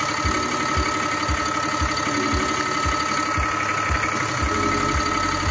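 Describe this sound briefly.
DAF LF45 truck diesel engine idling steadily with a constant high whine.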